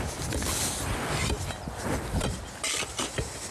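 A T-axe hewing a wooden post into a cylinder: sharp chopping blows about once a second.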